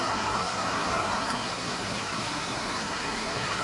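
Cessna P210 Silver Eagle's Rolls-Royce 250 turboprop engine and propeller running steadily, heard from inside the cockpit: a dense roar with a steady high whine.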